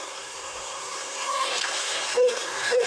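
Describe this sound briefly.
Hydraulic log splitter running with a steady motor hum while its ram presses on a log that won't split.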